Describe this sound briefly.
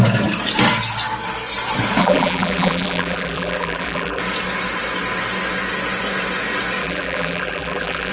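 A 2020 Jacuzzi Primo dual-flush toilet is flushed with its push button.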